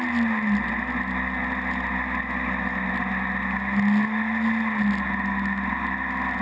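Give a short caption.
Mini jet boat's engine and jet drive running steadily under way, with a constant drone and whine. Its pitch dips briefly a few times.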